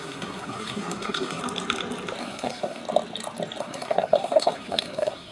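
Hot water running from a samovar's tap into a glass teapot of loose tea, turning to short, irregular drips partway through and stopping about five seconds in.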